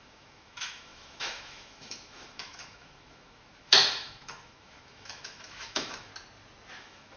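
Light clicks and taps of wires and metal clips being handled at the car battery, with one sharper click about four seconds in.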